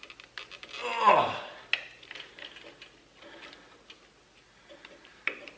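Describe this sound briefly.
Light scattered clicks and ticks of pliers working at corroded wire terminals on a winch controller, over a faint steady hum.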